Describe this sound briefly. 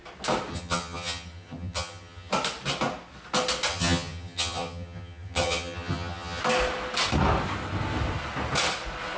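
Self-adhesive wallpaper and its paper backing being handled and pressed onto a ceiling: irregular rustling, crinkling and light knocks, with a few short squeaks.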